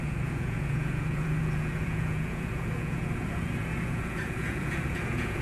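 Steady low hum with a constant hiss of background noise and no distinct events.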